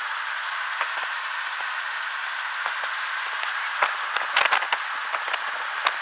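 Steady rushing wind and road noise at the open window of a moving car, with a few scattered clicks about four to five seconds in and again near the end.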